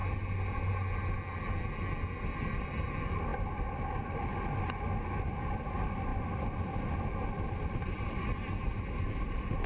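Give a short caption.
Steady rush of wind over a bicycle-mounted camera's microphone on a fast road-bike descent at about 50–57 km/h, with no breaks or sudden sounds.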